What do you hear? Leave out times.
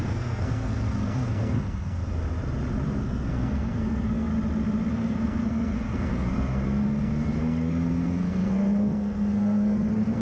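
Motorcycle engine pulling up a steep, winding climb. Its pitch rises several times under throttle and drops back between the rises.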